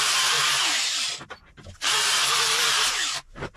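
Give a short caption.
Angle grinder working steel square stock held in a vise.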